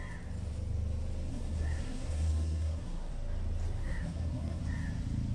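Steady low hum of an engine running, with short high chirps recurring every second or so.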